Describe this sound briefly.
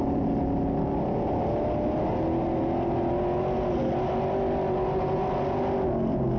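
IMCA Stock Car's V8 engine at racing speed, heard from inside the cockpit: the engine note rises and falls as the throttle comes on and off through the turns. It sounds low and muffled, with little treble.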